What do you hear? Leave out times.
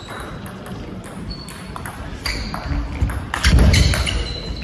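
Table tennis rally: the celluloid-type ball clicking off the rubber bats and the table in a quick back-and-forth.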